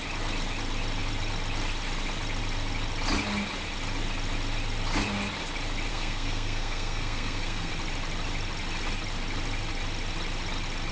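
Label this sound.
bus engine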